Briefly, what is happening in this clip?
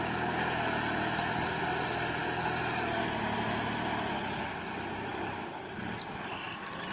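Kubota tractor's diesel engine running steadily under load while pulling a disc plough through a flooded paddy field.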